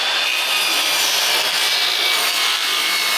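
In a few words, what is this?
power saw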